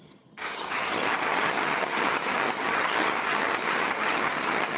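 An audience applauding, starting about half a second in and going on steadily as a dense patter of many hands clapping.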